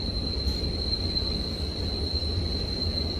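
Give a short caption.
Passenger rail car running, heard from inside.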